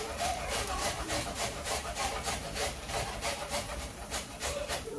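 Silicone spatula stirring raw rice in a stainless steel skillet: rhythmic scraping strokes, about three a second, stopping near the end. The rice is being toasted in the sofrito so that it doesn't turn out sticky.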